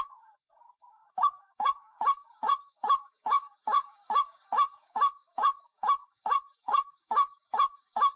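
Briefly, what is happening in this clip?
White-breasted waterhen calling.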